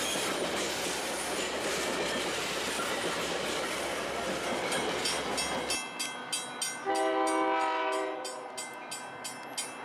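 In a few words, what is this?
train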